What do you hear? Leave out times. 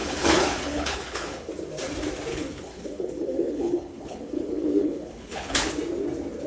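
Iraqi pigeons cooing, a low coo repeated over and over, from a male displaying to a female.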